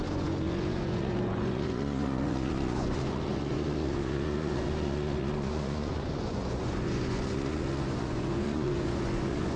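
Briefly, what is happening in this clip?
Honda CG 160 Start's single-cylinder four-stroke engine under way.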